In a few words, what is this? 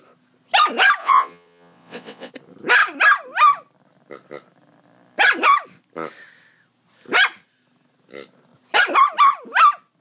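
dog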